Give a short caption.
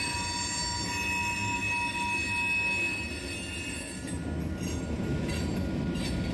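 Freight train of tank cars rolling past: a steady rumble of wheels on rail.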